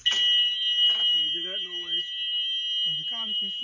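A school bus cab warning alarm sounds a steady, high-pitched tone that starts just after the ignition key is turned. The starter is locked out because an emergency-exit lock is engaged, so the engine will not crank.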